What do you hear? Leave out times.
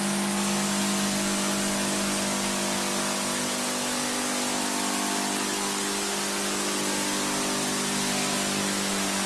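Saito FG-20 single-cylinder four-stroke gasoline engine driving a 15×8 propeller, together with four electric rotors, as a hybrid multirotor hovers: a steady, loud drone whose pitch shifts a little.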